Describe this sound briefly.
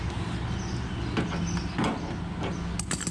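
Steady low mechanical hum with a held low tone. Over it come a few sharp clicks and taps of metal being handled at brass refrigerant line fittings and a hex key on a mini-split outdoor unit's service valves.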